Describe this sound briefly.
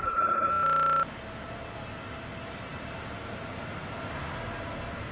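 Diesel semi-truck engine running as it tows a trailer, with a steady high whine over the rumble.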